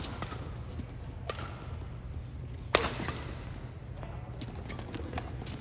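Badminton rackets hitting a shuttlecock in a doubles rally: a string of sharp pops, about one a second, the hardest about three seconds in. A steady low hum runs underneath.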